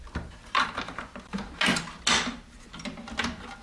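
Plastic tiller body panel of a mobility scooter being worked loose and lifted off by hand: a run of small clicks and light knocks, with two sharp knocks close together about two seconds in.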